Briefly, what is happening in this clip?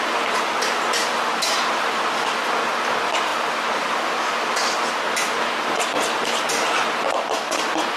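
A spoon scraping and tapping against a bowl and a plastic food container while kimchi is spooned from one into the other.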